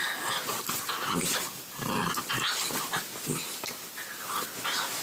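Chiweenie growling in short, irregular bursts while tugging on a toy, the playful growl of a tug-of-war game.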